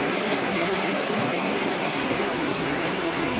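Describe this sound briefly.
Muddy flash-flood torrent of a mountain river rushing and churning: a loud, steady rush of water.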